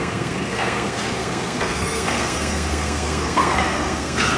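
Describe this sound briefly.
Steady machinery din of a plastic injection-molding shop floor, with a constant faint whine and a low hum, broken by scattered knocks and clatter.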